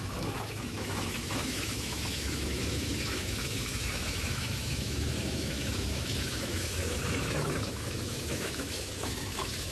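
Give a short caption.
Water from a garden hose spraying against a car's wheel and body panels and splashing onto paving stones, a steady rushing hiss that shifts as the jet is moved over the car.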